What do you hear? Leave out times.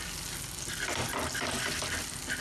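Rohu fish steak sizzling in shallow oil in a nonstick frying pan.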